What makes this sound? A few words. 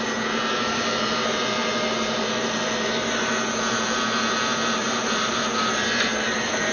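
heat gun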